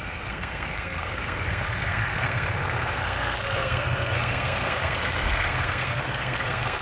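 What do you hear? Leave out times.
HO scale model train, headed by a model GP40 diesel, running on the track.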